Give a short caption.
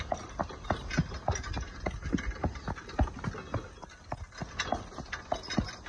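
A harnessed horse's hooves clip-clopping at a walk on concrete, a quick uneven run of strikes, as it pulls a metal cart with reel mowers rolling and rattling along behind.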